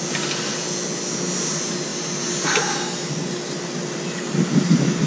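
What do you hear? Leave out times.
Steady machine hum with a fixed low tone.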